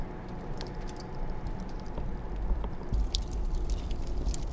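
Wood fire burning in a wood-fired pizza oven: scattered sharp crackles and pops over a steady low rumble, the pops coming thickest in the second half.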